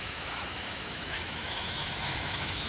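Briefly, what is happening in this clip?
Garden hose spray nozzle jetting water onto a motorcycle's front wheel and tyre: a steady spray hiss.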